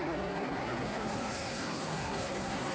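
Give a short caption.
Loud, steady engine noise from a field of Super Truck race trucks running laps on a short oval.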